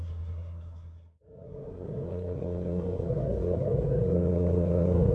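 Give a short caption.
Yamaha MT-07 parallel-twin engine running as the motorcycle rides through traffic.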